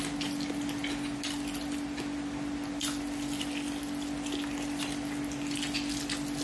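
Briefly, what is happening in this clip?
Close-miked eating by hand: scattered small wet clicks and smacks of chewing and of fingers mixing fried rice on the tray, over a steady low hum.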